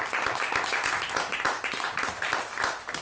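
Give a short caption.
A small group applauding.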